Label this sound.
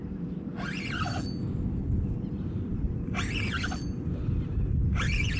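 fishing reel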